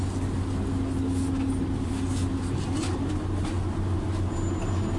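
Volvo Carrus N204 City bus heard from inside the cabin: a steady low drone of the engine and running gear, with a faint higher hum in the first half and a few light clicks and rattles.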